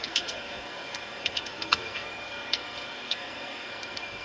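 Computer keyboard keys clicking in irregular runs of light keystrokes as a command is typed, over a faint steady high-pitched hum.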